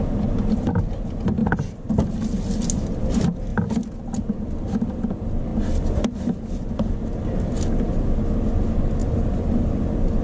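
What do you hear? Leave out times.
Steady low rumble with a constant hum, over which light metallic clicks and knocks come now and then as hand tools work on the starter's cable terminal under the hood.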